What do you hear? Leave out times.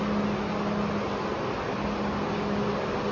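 New York City subway train noise: a loud, steady rumble with a constant low hum, holding level with no rise or fall in pitch.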